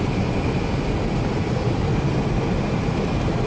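Steady road noise inside a moving vehicle's cabin: a low, even rumble of tyres and engine.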